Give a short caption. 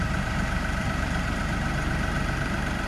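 LS compact tractor's diesel engine running steadily as its front loader pushes the wooden tower blind upright.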